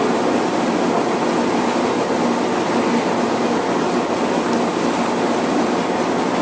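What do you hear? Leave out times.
Steady loud mechanical noise of a trawler's deck machinery hauling a full codend of fish aboard.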